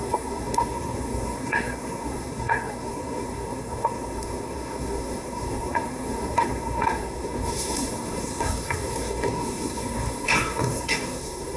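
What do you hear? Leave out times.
Chopped garlic frying in olive oil in a nonstick pot, a faint steady sizzle. Over it come a dozen or so sharp taps of a wooden spatula against the plate and the pot as the garlic is scraped in and stirred.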